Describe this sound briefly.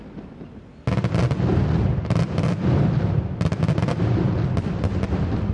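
Daytime aerial fireworks display: shells bursting in rapid volleys of sharp bangs, with a low rumble between them.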